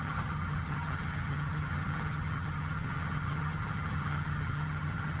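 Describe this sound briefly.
Luscombe light aircraft's piston engine and propeller running at a steady speed in flight, heard close to the propeller as one even, unbroken drone.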